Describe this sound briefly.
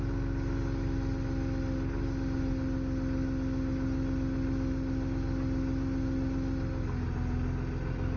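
Tow truck's engine idling steadily close by, a constant low rumble with a steady hum whose pitch shifts slightly a few times.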